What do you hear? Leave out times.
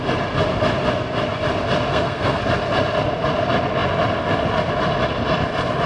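Geared steam locomotive working hard: fast, evenly spaced exhaust chuffs, with a steady tone running underneath.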